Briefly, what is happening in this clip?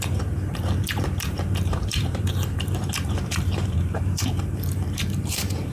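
Close-up chewing and biting with crisp crunches and wet mouth clicks, a man eating peeled apple pieces and fried chicken, over a steady low hum.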